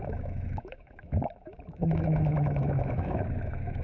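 Diver breathing through a dive regulator underwater: a long exhale of rushing bubbles, a quieter gap with a short inhale about one and a half seconds in, then a second, longer exhale of bubbles.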